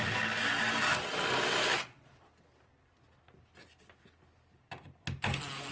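Cordless drill boring into a wooden wall with a long bit, running steadily and stopping sharply about two seconds in. Near the end, short bursts of the drill driving screws through a plastic USB outlet plate into the wood.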